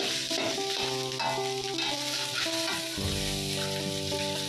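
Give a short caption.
Metal spatula scraping and knocking against a steel wok as cooked rice is turned over in hot oil, with a sizzle of frying underneath.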